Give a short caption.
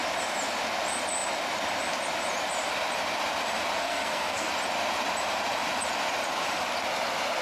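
The River Orchy's flowing water gives a steady rushing noise.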